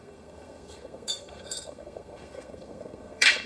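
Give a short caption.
Electric kettle heating water, a steady rumble building toward the boil.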